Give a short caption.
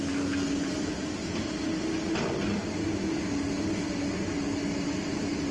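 Heavy diesel engines of an excavator and a dump truck running steadily, with occasional sharp knocks and clatters.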